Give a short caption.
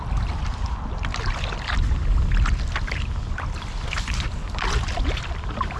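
Sea kayak being paddled on choppy water: the carbon paddle blades dip and splash and water drips and laps against the hull in many small irregular splashes.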